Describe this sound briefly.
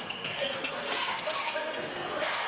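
Basketball game sound in a large echoing gym: the ball bouncing on the hardwood court amid a steady hubbub of crowd and player voices.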